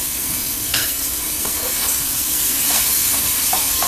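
Chopped onions frying in olive oil in a skillet on medium-high heat, sizzling steadily. A spatula stirs them: one knock against the pan about a second in, and a few light taps near the end.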